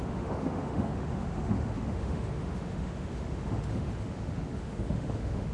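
Low rumbling noise of wind buffeting the microphone outdoors, slowly dying down toward the end, with a few faint ticks.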